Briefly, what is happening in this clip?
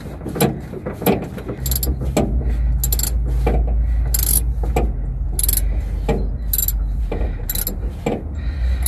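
Irregular metallic clicks, clinks and light knocks of a fuel pump bolt and tools being fumbled against the engine block by hand, as the blind rear bolt is worked into place by feel.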